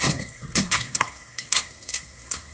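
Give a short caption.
Spoon pressing and scraping doenjang against a stainless-steel mesh strainer dipped in hot broth.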